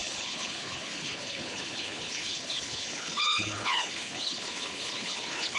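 Waterfowl honking: short, loud, pitched calls, two a little past the middle and one near the end, over a steady background of many small birds chirping.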